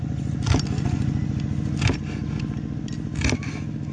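A large curved knife chopping through a fish onto a wooden cutting board, three strikes about a second and a half apart. A steady engine hum runs underneath.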